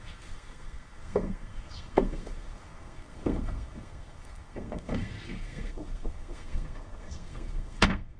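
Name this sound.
knocking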